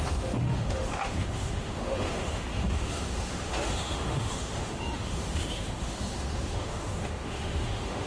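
Electric radio-controlled stadium trucks racing: faint motor whines rising and falling, and a few sharp knocks as trucks land and bump, the loudest about half a second in, over a steady low rumble.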